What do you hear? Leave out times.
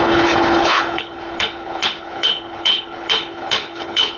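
A forge blower runs with a steady hum and rush of air as the wrought-iron collar is heated.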